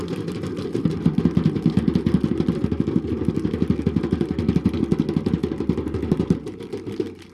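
Crowd clapping: a dense run of applause that dies away about six seconds in.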